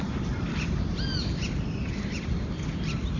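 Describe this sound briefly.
Wild birds chirping and calling.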